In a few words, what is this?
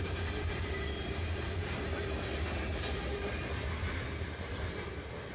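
freight train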